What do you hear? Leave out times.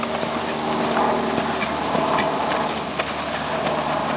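Horse's hoofbeats in a canter on soft arena sand, over a steady low hum.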